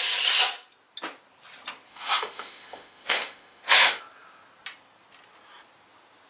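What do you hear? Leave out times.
Compressed-air tool hissing in two bursts.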